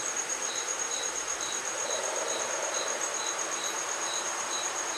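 A chirping insect: a steady, fast-pulsing high trill with a short chirp repeating about twice a second, over faint hiss.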